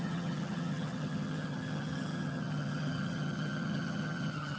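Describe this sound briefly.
Motorcycle engine running at a steady cruise with a faint high whine.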